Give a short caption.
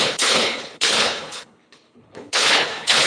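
Pneumatic nail gun firing nails into wood framing, in quick runs of several shots with pauses between.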